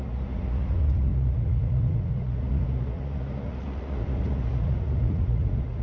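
Car driving, heard from inside the cabin: a steady low rumble of engine and road noise that dips briefly about three and a half seconds in.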